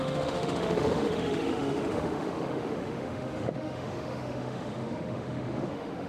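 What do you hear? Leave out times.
Outboard engines of center-console boats running through rough, choppy water, mixed with splashing waves and wind on the microphone.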